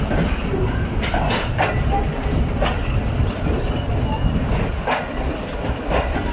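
Empty passenger coaches rolling past close by: a steady low rumble of wheels on rail, broken by several irregular clanks as the wheels cross rail joints.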